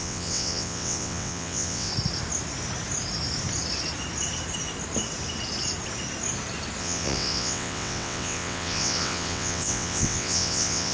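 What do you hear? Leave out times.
Insects chirping.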